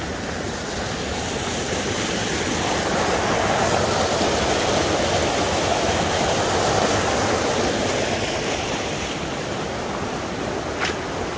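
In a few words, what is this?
creek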